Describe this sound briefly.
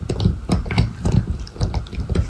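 A small dog gnawing and crunching on a chew stick: faint, irregular clicks and crunches.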